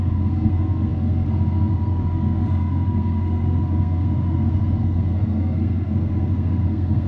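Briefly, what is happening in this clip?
Boeing 777 cabin noise in the climb after takeoff: the steady drone of the jet engines and rushing air.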